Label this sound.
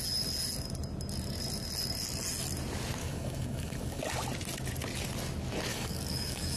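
fishing reel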